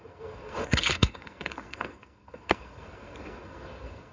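Side-lever action of a short AGN Vixen 5.5 mm PCP bullpup air rifle being worked between shots: a quick cluster of clicks with a short rasp about a second in, then a single sharp click near the middle.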